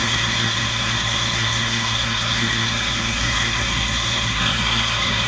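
CPS VPC2SU 2 CFM, 115-volt HVAC vacuum pump running, a steady hum of unchanging pitch, as it pulls a deep vacuum (around 1,000 microns) on a gauge manifold and hoses during its first run.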